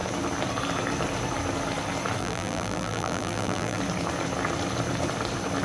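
Fish simmering in a vinegar broth (paksiw na galunggong) in a pan, bubbling steadily with many small pops.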